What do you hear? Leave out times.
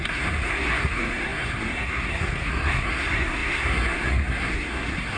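Yamaha jet ski engine running steadily under way, mixed with a steady rush of wind and water against the hull. The engine note dips and rises slightly a couple of times.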